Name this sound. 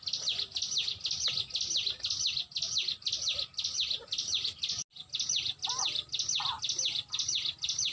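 animal call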